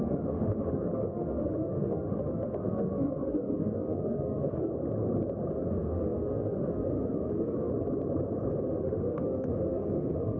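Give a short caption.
Steady underwater noise picked up with the microphone submerged: a dense, even rumbling wash without breaks or any clear pitch.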